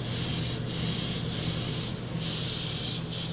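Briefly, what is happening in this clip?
Gravity-feed airbrush with a large 0.5 mm nozzle spraying metallic flake paint.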